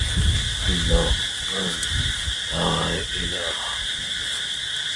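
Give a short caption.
Steady high-pitched night-time chorus of calling insects.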